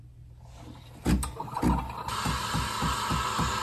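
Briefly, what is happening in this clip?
Breville espresso machine's steam wand frothing milk in a stainless jug.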